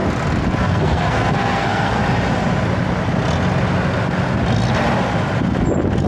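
Mercedes semi-trailer tipper truck's diesel engine running steadily as the truck moves slowly, with a few faint brief whistles near the end.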